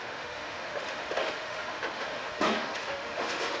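Komatsu mini excavator running while it loads demolition rubble into a steel dump-truck bed, with stone and concrete rubble clattering and scraping; a louder clatter comes about two and a half seconds in.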